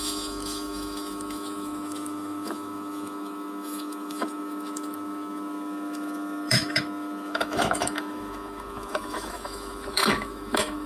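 Steady electrical hum with scattered clicks and knocks as batter is spooned onto an electric waffle maker and its plastic lid is shut, with two sharp knocks about ten seconds in. Near the end a loud frying hiss sets in.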